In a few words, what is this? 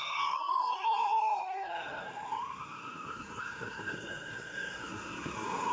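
fire truck siren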